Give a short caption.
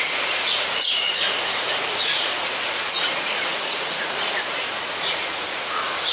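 Several songbirds singing and calling, a scatter of short high chirps and whistles.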